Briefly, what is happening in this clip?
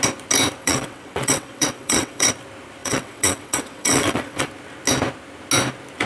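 Steel wire hand whisk clinking against a cut-glass bowl while stirring a thick batter.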